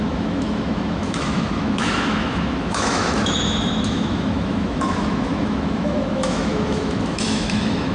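Badminton rackets striking a shuttlecock in a doubles rally: several sharp hits about a second or two apart, the loudest a little over two and a half seconds in. A brief squeak of a shoe on the wooden gym floor about three and a half seconds in, over a steady low hum.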